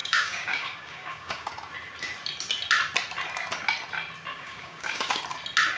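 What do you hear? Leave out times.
Glass marbles rolling and clattering down wooden marble-run tracks. A short rolling run opens it.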